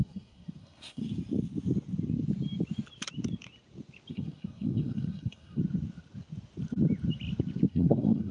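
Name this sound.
wind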